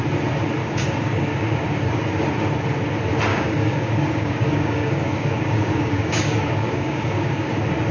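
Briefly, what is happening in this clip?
Steady machine hum of a blower or fan running, with a few faint light ticks of small metal tools being handled.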